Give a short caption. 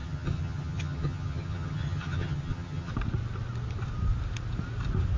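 Skis sliding and scraping over packed snow, with scattered clicks and knocks from the skis and poles, under a steady low rumble of wind buffeting the camera's microphone.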